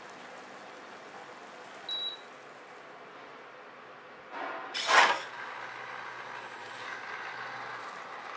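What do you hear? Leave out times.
A pot of water simmers with a steady hiss on an induction cooker.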